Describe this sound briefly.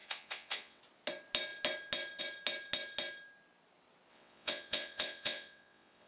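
Hand hammer forging a steel bar on an anvil.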